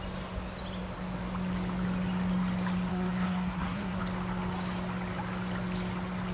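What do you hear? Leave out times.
A small brook running and trickling steadily, with a steady low hum underneath.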